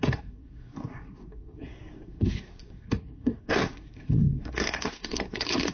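A cardboard trading-card hanger box being handled and torn open. A few scattered taps and knocks come first, then a dense run of tearing and crinkling from about three-quarters of the way in.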